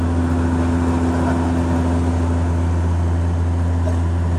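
Airliner cabin in flight: a steady drone of engines and airflow, with a strong low hum and a few steady tones above it.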